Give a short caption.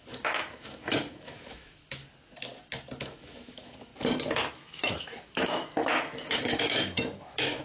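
Steel parts and a tool clinking and clanking as the reel unit's suspension joint is worked apart.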